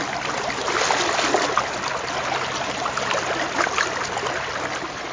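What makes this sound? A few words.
river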